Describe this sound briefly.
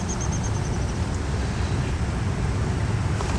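Steady outdoor background rumble with no clear source, typical of distant traffic.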